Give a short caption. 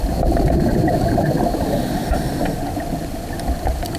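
Scuba diver breathing through a regulator underwater.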